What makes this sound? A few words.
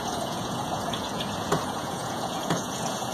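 garden fountain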